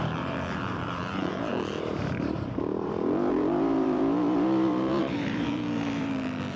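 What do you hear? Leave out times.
Motocross dirt bike engine heard from on board while being ridden, revving up and dropping back over and over as the rider accelerates and backs off.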